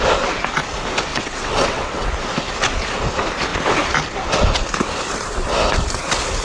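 Skis sliding and scraping over snow, with irregular swishes and short clicks about once a second.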